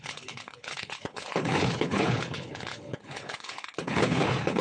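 Ground fireworks going off: fast, dense crackling and popping of firecrackers. It swells into two louder stretches, about one and a half seconds in and again about four seconds in.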